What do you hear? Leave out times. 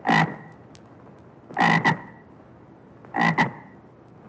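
A frog croaking.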